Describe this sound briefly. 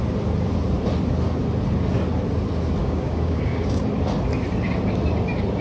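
Steady low rumble of background noise, with faint distant voices and a few light clicks over it.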